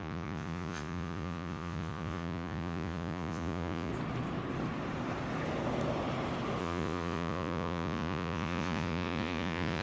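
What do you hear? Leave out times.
Steady rush of water and wind from a boat moving on the water, with a faint low steady hum underneath.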